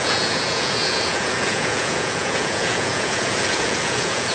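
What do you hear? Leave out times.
Muddy floodwater rushing past buildings as a steady, unbroken rush of water noise.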